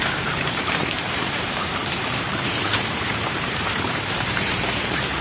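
Light drizzle falling on the surrounding foliage and ground, a steady patter of raindrops.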